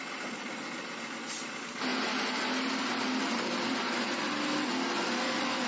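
Diesel engine of a log-laden Tata truck, idling at first, then running noticeably louder and steady from about one and a half seconds in as the loaded truck pulls forward up the muddy track.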